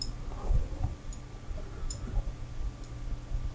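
About four faint computer mouse clicks while a curve point is dragged, over a low steady electrical hum.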